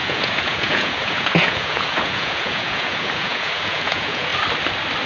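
Steady hiss of light drizzle falling, with scattered small ticks and one sharper tap about one and a half seconds in.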